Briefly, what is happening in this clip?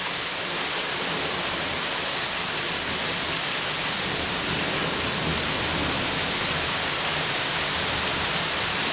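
Steady rain falling, slowly growing louder.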